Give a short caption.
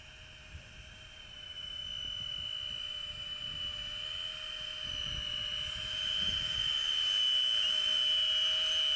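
Electric ducted fans of a tricopter drone whining in flight, their pitch sweeping up and down as the throttle changes.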